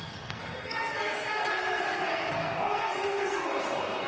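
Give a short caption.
A basketball bouncing on a hardwood court during live play, with players' voices calling out, echoing in a large sports hall.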